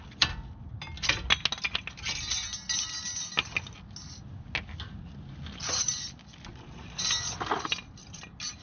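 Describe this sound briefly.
Metal tools and brake hardware clinking and clattering as a wrench works on a front disc-brake caliper bracket.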